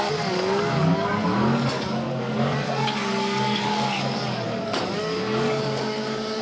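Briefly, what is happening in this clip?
Two-stroke chainsaw running at high revs.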